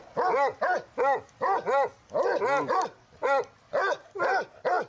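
Basset hound barking repeatedly during play, short barks coming about two or three a second, often in quick pairs, which stop near the end.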